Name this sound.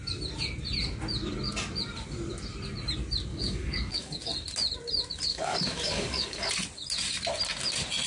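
chicks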